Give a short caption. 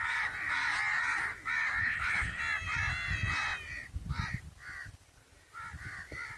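A flock of birds calling continuously, many short calls overlapping.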